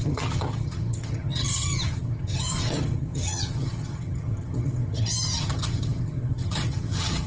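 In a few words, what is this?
kitten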